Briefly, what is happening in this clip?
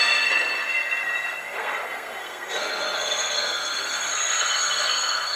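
Telephone bells ringing.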